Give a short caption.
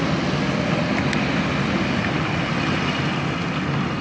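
Steady low mechanical hum of distant machinery or an engine, with wind noise and a few sharp clicks.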